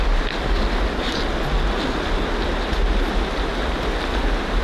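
Steady rush of a shallow river running over stones, with a low, uneven rumble underneath.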